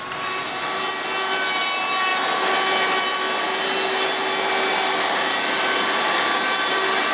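Electric router riding on a wheeled carriage along a metal planing form, milling a bamboo fly-rod strip: a steady high motor whine over the cutting noise of the bamboo. It starts just after the beginning, is switched off near the end and winds down with a falling whine.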